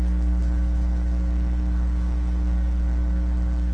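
Steady electrical mains hum with a stack of evenly spaced overtones, unchanging throughout, with a few faint clicks above it.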